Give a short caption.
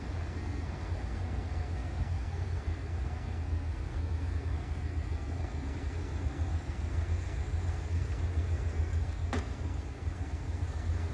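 Volkswagen Bus engine idling steadily with a low, even rumble.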